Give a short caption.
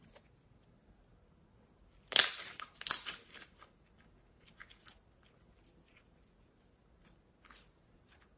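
Glitter slime being handled and stretched by hand: scattered short sticky clicks and crackles.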